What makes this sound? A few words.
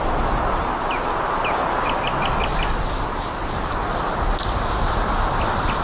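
wind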